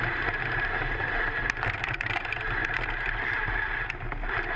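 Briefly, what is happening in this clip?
Mountain bike running fast down a dirt forest trail, picked up close to the front wheel on the fork: a steady rush of tyre and wind noise with a continual rattle of small knocks as the bike goes over stones and roots.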